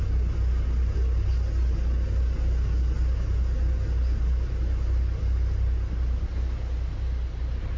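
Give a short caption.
A cruise boat under way: a loud, steady low rumble of its engine mixed with wind buffeting the microphone.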